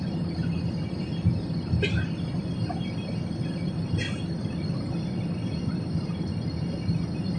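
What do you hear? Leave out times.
Steady airplane cabin noise shortly after takeoff: the low rush and hum of the engines and airflow heard from a window seat.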